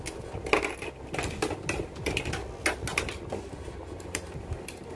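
Hobby side cutters snipping plastic model-kit parts off their runners: an irregular run of sharp plastic clicks and snaps, thickest in the first three seconds or so, then sparser.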